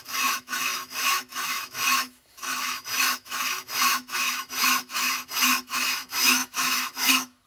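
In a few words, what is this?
saw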